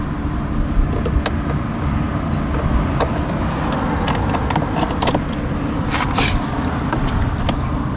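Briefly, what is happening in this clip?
Light metallic clicks and taps of a small screwdriver bit and a screw being handled, scattered irregularly.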